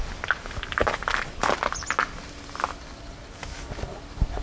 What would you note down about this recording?
right before leaving Polcyn, spring birds mixed beautifully with human voices & passing cars on the still frozen over parking lot